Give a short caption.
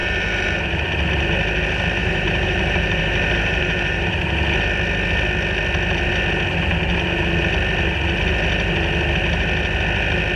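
Sbarro Spyder racing car's engine idling steadily in the pit-lane queue.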